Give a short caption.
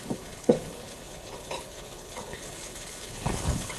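A NY strip steak sizzles in a hot Lodge cast iron pan as it is flipped with metal tongs, which click and scrape against the pan.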